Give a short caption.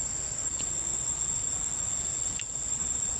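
Steady, unbroken high-pitched drone of forest insects, with a few scattered sharp clicks and taps.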